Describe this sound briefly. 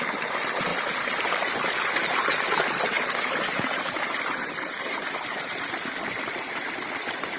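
Water gushing steadily out of a 15 hp submersible borewell pump's discharge pipe and splashing onto sacking.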